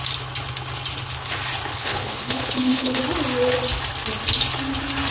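Potato-and-poha cutlets deep-frying in hot oil in a kadai: a steady sizzle full of small crackling pops as fresh cutlets are slid into the oil.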